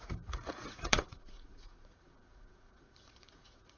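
Hands handling trading-card boxes and packaging: a few light taps and crinkles, bunched in the first second or so, the loudest a sharp tap just after the first second.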